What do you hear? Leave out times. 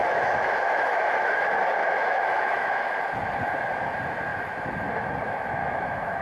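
British Rail Class 47 diesel locomotive hauling passenger coaches past at speed.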